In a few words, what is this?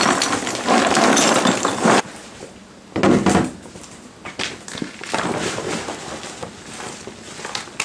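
charcoal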